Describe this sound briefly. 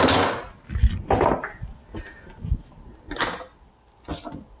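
Cordless drill/driver driving a screw through a dishwasher mounting bracket into the countertop.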